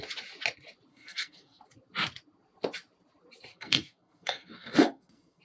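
Scattered short taps, knocks and rustles of a plastic square cutter and soft modelling clay being handled and pressed on a tabletop, the loudest about five seconds in.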